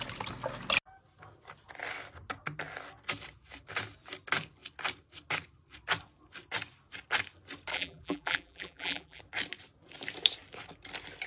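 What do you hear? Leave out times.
Hands kneading and pressing slime: a stream of sticky crackles, pops and squelches.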